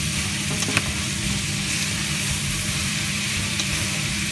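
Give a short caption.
Cubes of pork belly with onion and garlic sizzling as they fry in a stainless steel pot, stirred with a wooden spoon.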